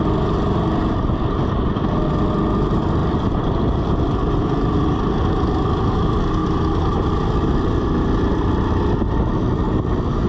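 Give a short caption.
A go-kart's motor running at speed, its pitch rising and falling through the corners, under heavy low wind buffeting.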